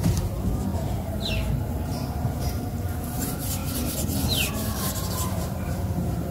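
Soft rubbing of floury dough between fingertips as it is rolled into thin seviyan strands, with two short falling bird chirps, one about a second in and one near the middle, over a low steady background hum.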